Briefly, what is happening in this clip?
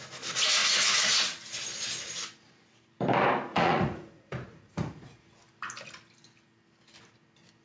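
A soaked whetstone being flattened: a steady, gritty grinding rub of stone on an abrasive surface.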